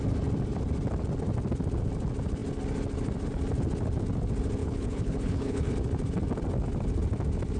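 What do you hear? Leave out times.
Helicopter in flight, heard from inside the cabin: engine and rotor running steadily, a loud constant noise with a low hum.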